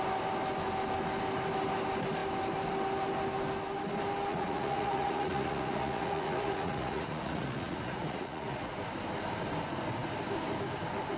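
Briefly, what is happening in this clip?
Blackpool Twin Car tram running along the track, heard from inside the passenger saloon.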